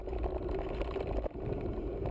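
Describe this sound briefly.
Mountain bike riding along a dry dirt singletrack: steady rushing wind over the camera microphone with tyre rumble and a constant patter of small knocks and rattles from the bike over the rough trail.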